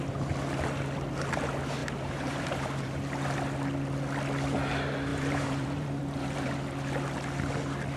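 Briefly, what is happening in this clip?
A steady low engine drone that slowly fades, over the wash of lapping water.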